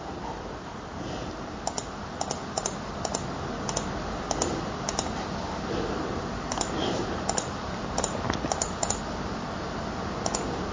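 Computer mouse clicking in scattered, irregular clicks, some in quick pairs, as the points of small line shapes are placed on screen. Faint room noise underneath.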